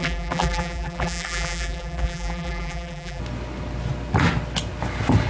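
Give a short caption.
Scattered sharp clicks and light knocks, about seven in all.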